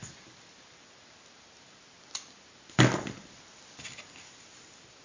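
Sparse clicks and taps of handwork at a worktable as small root twigs and tools are handled: a sharp click at the start, a lighter one a little past two seconds, a louder knock with a short ring about three seconds in, then a few faint ticks.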